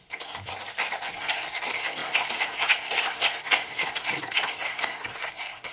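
Audience applauding: a dense patter of many hands clapping that starts just after the beginning and thins out near the end.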